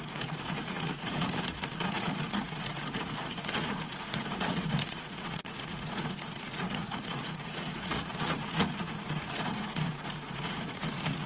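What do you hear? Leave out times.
Steady rain falling, with many individual drops pattering close by over a constant low rumble.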